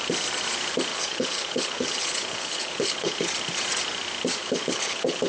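Dry-erase marker writing on a small whiteboard: faint, short strokes coming in irregular runs of two or three.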